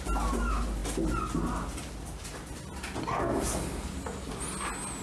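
Chihuahua puppy giving a few short, high-pitched cries while playfully mouthing and pawing at a person's hand.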